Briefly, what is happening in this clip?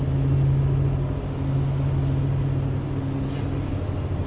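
Diesel engines of the Great Lakes freighter H. Lee White, a pair of EMD diesels, running in a steady low hum that swells and dips slightly.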